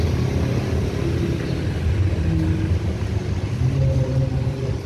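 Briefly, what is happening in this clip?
Street traffic.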